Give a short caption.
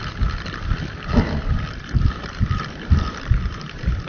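Spinning reel being cranked to wind in line with a fish hooked on the jig: a steady mechanical whirr from the reel with scattered low thumps.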